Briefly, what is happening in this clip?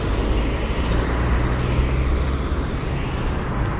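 Street traffic.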